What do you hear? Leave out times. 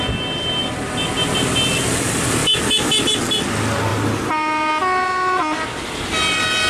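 Diesel tractors driving past with engines running and horns sounding repeatedly.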